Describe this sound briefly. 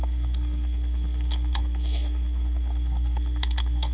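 A few scattered light clicks of a computer keyboard, in small groups, over a steady low hum.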